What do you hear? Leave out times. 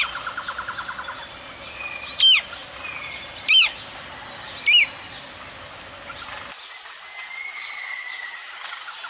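Bald eagle calling.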